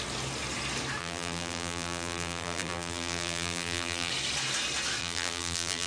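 Steady kitchen noise at a street-food stall: an even rushing hiss with a low hum underneath.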